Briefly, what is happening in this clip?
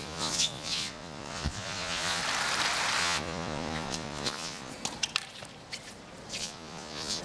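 Tennis stadium crowd noise.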